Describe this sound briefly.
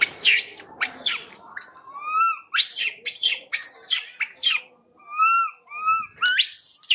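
Infant long-tailed macaque screaming in distress: shrill, high-pitched cries repeated in quick series with short breaks, with shorter rising squeaks in between. It is the crying of a baby left behind while its mother has gone off to forage.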